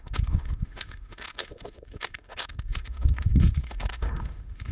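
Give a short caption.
Irregular knocks, taps and scrapes of polystyrene insulation boards being handled and pressed against a wall.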